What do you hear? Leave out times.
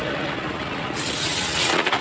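Homemade engine-driven table circular saw ripping mahogany planks lengthwise: the engine and blade run steadily, and the blade's cutting noise swells and fades with each pass of the wood.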